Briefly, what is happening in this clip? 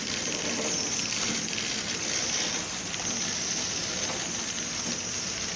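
Horizontal flow-wrap packaging machine running at a steady speed, giving an even, continuous mechanical noise.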